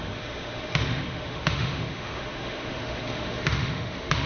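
A basketball bounced four times on a hardwood gym floor, in two pairs, as the shooter dribbles before a free throw. A steady hum runs underneath.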